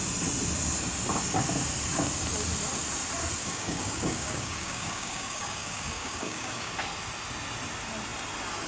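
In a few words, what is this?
steam locomotive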